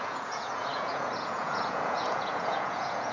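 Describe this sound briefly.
Steady, distant roar of a Boeing 737 MAX 8's CFM LEAP-1B turbofan engines on approach with gear down, slowly growing louder as it comes overhead, with birds chirping throughout.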